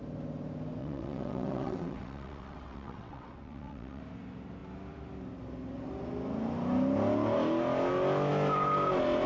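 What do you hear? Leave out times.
Coyote 5.0 V8 engine of a 1975 Ford F250 heard from inside the cab, first pulling away at low revs.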